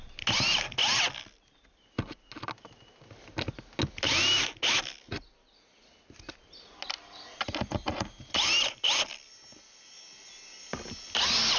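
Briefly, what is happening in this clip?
Cordless drill-driver driving wood screws down into a plywood lid in about six short runs of motor whine, some in quick pairs. Clicks and knocks of handling the screws and the drill come between the runs.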